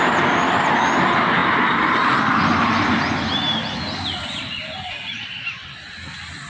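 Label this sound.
noise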